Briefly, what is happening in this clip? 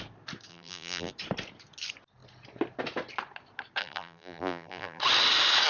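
Cordless drill-driver running in short bursts.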